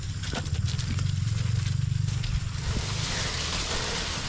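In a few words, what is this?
insects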